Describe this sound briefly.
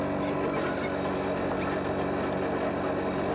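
Fishing boat's engine running steadily at a constant speed.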